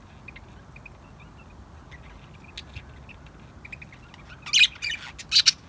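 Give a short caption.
A flock of budgerigars chirping and warbling.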